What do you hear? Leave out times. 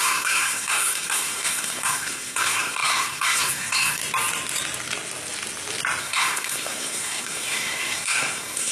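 Beaten eggs frying in hot oil in a metal wok over chopped onions and green chilies, a steady sizzle. Frequent sharp clicks and scrapes come irregularly throughout, as a utensil stirs against the pan.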